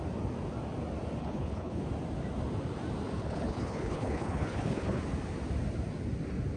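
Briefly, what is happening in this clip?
Ocean surf breaking and washing up a sandy beach, a steady wash of noise that swells and eases.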